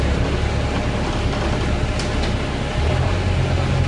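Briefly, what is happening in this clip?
Volvo B5LH hybrid bus heard from inside the saloon while under way.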